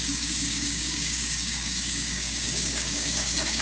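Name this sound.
water tap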